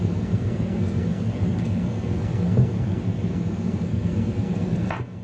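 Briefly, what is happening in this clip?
A steady low mechanical hum, with a few faint clicks.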